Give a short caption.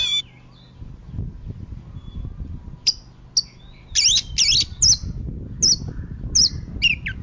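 Oriental magpie-robin singing loudly: varied phrases of short clear whistles and quick rising sweeps.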